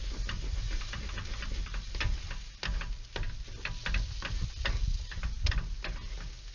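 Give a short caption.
Wooden spatula scraping and knocking against a nonstick frying pan as diced food is stirred and sizzles on a portable camp stove.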